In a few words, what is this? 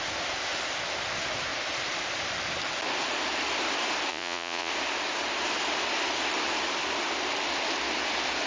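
rushing water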